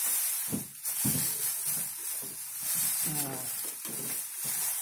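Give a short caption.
A large clear plastic bag rustling and crinkling as it is pulled off a new top-loading washing machine.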